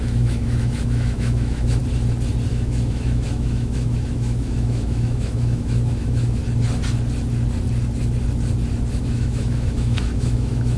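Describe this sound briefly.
Steady low hum from a machine in the treatment room, with faint soft scraping of a gua sha tool over the skin of the back.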